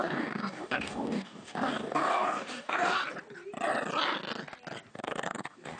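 Brussels Griffon play-growling in several rough bursts with short breaks between them. It is a frustrated play-growl over a chair, not a real threat.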